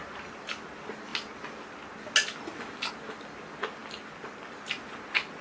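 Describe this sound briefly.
Eating sounds: chewing mouthfuls of kimchi stew and rice, with chopsticks and a wooden spoon clicking and scraping against a small bowl.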